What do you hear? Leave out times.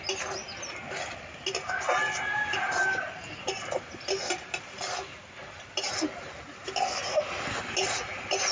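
Metal spatula repeatedly scraping and clinking against an iron wok as grated carrot filling is stirred and cooked down until dry.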